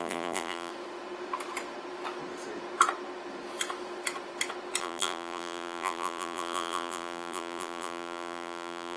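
Individual keypresses on an IBM Model M buckling-spring keyboard: scattered sharp clicks, one or two at a time with pauses between, as keys are pressed to move through a BIOS setup menu. A faint steady hum runs underneath.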